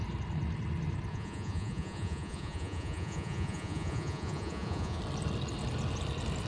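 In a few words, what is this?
RC truck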